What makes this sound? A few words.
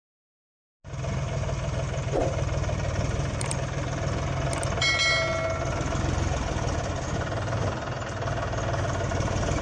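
harvester engine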